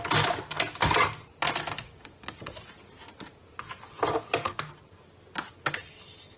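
Scattered clicks and light knocks of a metal cutting die, paper and plastic cutting plates being set up and passed through a die-cutting machine, busiest in the first two seconds and again briefly about four to six seconds in.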